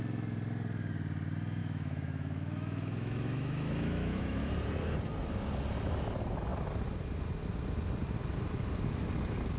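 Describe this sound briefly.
Yamaha Tracer 7's 689 cc parallel-twin engine running under heavy wind rush while riding.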